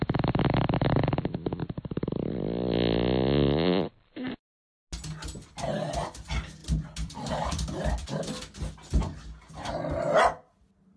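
A Boston terrier lying in a hoodie makes a long, loud, rumbling growl-like vocal sound whose pitch wavers up and down near its end. After a short break, a golden retriever puppy in a bathtub makes repeated short vocal sounds amid sharp clicks and knocks, loudest just before the end.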